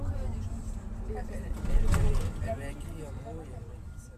Agn s at work Les Halles RadioFreeRobots